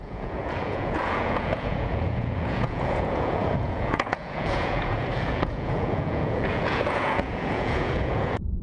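Skateboard wheels rolling on a ramp with a low rumble, with a few sharp clacks of the board; the higher rolling noise cuts off abruptly near the end, leaving the low rumble.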